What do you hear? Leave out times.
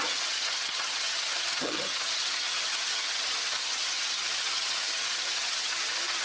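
Vegetables frying in olive oil in a nonstick pan: a steady sizzle.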